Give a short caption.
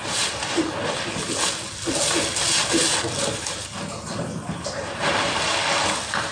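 A soap-soaked sponge squeezed over and over by hand in thick suds, a burst of wet squelching and bubbly fizz with each squeeze.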